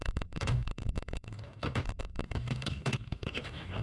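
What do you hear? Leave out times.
Hammer striking a chisel to chip a loose piece out of a cracked mortar joint in a brick wall.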